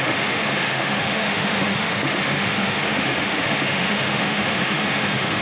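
Steady rush of airflow over a Schempp-Hirth Duo Discus glider's canopy and fuselage, heard from inside the cockpit in gliding flight.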